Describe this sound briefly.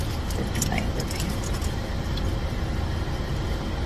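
Steady low vehicle rumble heard inside a car's cabin, with a few faint clicks and rustles of a handbag being searched through.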